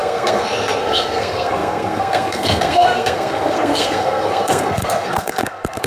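Steady gym background with faint voices, then near the end a quick run of loud knocks and bumps as the phone is picked up and handled against its microphone.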